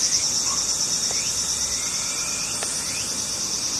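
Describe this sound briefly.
A dense insect chorus.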